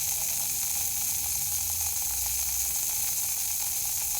Poznan, Jezyce district, at the office - ginseng tab
everyday office routine - dissolving a ginseng tab in a glass of water.
Poznań, Poland